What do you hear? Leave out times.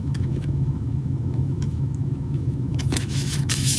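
Trading cards and a clear plastic card holder being handled on a table: faint sliding and rustling.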